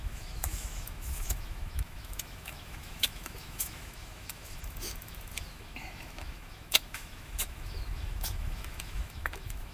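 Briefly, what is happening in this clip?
Close-up eating sounds as food is eaten by hand: chewing with many short, sharp clicks and crunches, over a low rumble.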